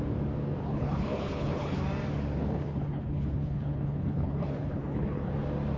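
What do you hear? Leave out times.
An engine running steadily at an even speed, with a few faint clicks over it.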